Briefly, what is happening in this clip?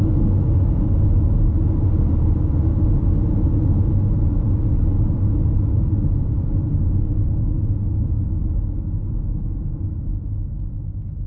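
The 2020 Kia Sorento's 2.2-litre turbo-diesel four-cylinder, heard from inside the cabin, accelerating hard from a standstill.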